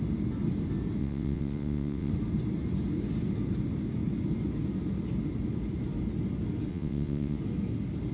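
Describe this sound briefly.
Steady low rumble of jet engines and rushing air heard from inside an airliner cabin, a Boeing 737 on its landing approach.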